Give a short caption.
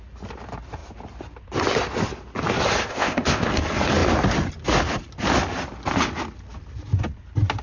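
Crinkling and rustling of a black nylon trunk cover and scraping of plastic trunk-floor panels being handled, with several sharp knocks and clicks.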